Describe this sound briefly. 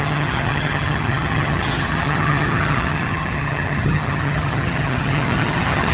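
City bus, a Volkswagen 17-230 OD, running with its diesel engine as it drives close past.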